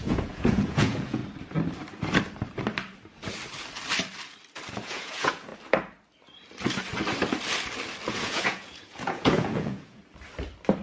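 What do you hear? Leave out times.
Cardboard shoebox and its wrapping being handled: continuous rustling and crackling.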